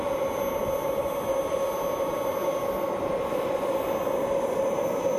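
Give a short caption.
Kerosene-fuelled model jet turbine of a radio-controlled scale F-15 running steadily at taxi idle: an even whine with a strong steady tone and fainter high tones over a rushing hiss.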